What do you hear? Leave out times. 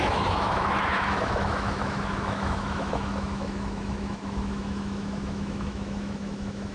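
Wind gusting across the microphone in an open field.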